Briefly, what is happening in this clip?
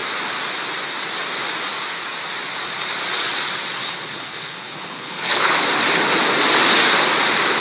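Small sea waves breaking and washing up a sand beach.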